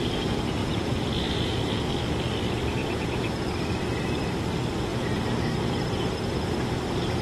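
Natural outdoor ambience: a steady high-pitched insect trill, with a few short chirps and a brief ticking trill in the first few seconds, over a low background hiss.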